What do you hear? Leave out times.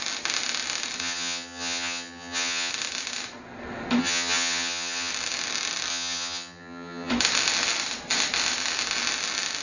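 Electric welding arc crackling and sizzling as it fuses steel tubing.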